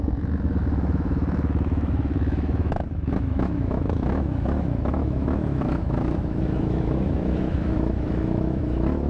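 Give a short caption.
Yamaha Raptor 700 sport quad's single-cylinder engine running under changing throttle, its pitch rising and falling, with rattles and knocks from the machine over rough trail.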